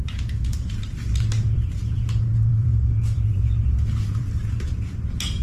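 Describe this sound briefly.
Light rustling and scattered clicks of a nylon GoPro dog harness and its packaging being handled, with the straps and buckles worked by hand, over a steady low hum.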